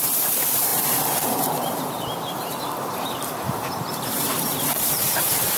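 Rustling and swishing through long grass, with a few light knocks from handling of the camera and faint bird chirps in the middle.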